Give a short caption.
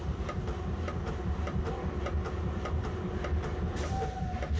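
Square broach held in a CNC mill's locked spindle pecking a square hole into brass: a rapid, steady clatter of short repeated cutting strokes, each shaving about two thousandths of an inch on a diagonal before backing off, over a steady machine hum.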